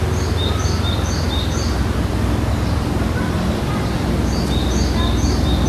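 A small songbird singing two short phrases of quick, high repeated notes a few seconds apart, over a steady low outdoor rumble.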